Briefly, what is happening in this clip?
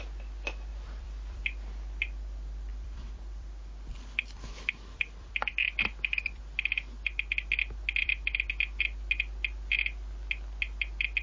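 RadEye G-10 gamma survey meter's count beeper chirping, one short high chirp per detected count.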